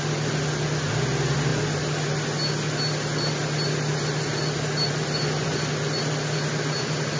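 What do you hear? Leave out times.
UniCarriers forklift engine running over the steady drone of rice-hulling machinery.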